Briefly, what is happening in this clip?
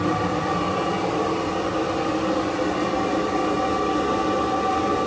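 Steady hum of the standing JR West 273 series train's equipment inside its toilet cubicle.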